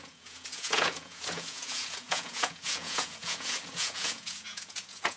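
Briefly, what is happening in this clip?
Irregular knocks, bumps and scrapes of heavy items being shifted in an SUV's cargo area and a wooden board being lifted and set on a workbench, with a heavy cardboard-boxed bandsaw dragged to the rear of the hatch.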